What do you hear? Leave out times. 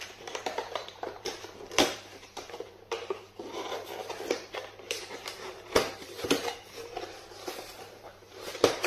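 Close handling noises.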